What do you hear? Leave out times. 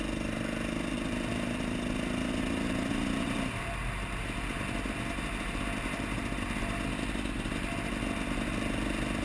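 2014 KTM 300 XC single-cylinder two-stroke dirt bike engine running on the road under way.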